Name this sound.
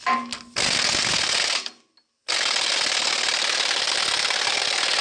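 impact wrench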